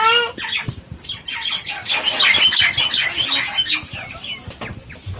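A small child's voice wavering briefly, then water splashing and pouring from a plastic jug into a plastic tub of water, busiest and loudest about two seconds in.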